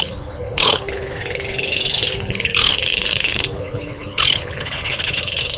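Baillon's crake calling: two rattling trills of about a second each, some three seconds apart, each led in by short downward-sliding notes.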